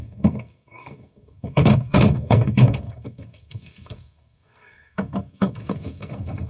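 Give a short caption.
Hand screwdriver turning the mounting screws of a GFI receptacle into a plastic RV wall box: runs of small clicks, ticks and scraping of the screwdriver on the screw and metal mounting strap.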